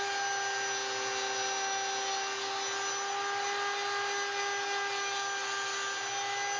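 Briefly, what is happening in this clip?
A few knocks as the wooden barrel is handled.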